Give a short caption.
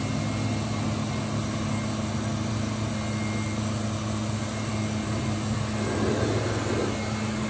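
Pressure washer at work: a steady engine hum under the hiss of water spray.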